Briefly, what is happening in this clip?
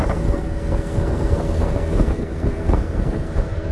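Small motorboat's engine running at speed, with wind buffeting the microphone and water rushing past the hull.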